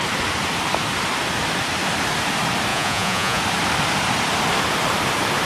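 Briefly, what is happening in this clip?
Rushing water of a rocky creek's rapids, a steady rush that grows gradually louder.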